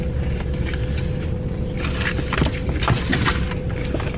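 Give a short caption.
Someone eating takeout green beans topped with crispy onions from a box: small clicks and scrapes of a utensil and chewing, over a steady low hum.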